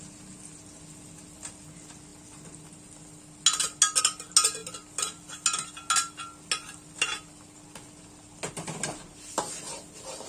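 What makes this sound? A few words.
frying food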